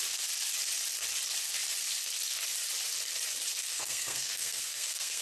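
Chopped ginger sizzling steadily in hot olive oil in a nonstick kadai, with faint crackles, and a wooden spoon stirring it just at the start.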